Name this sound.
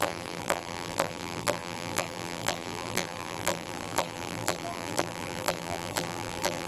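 hammer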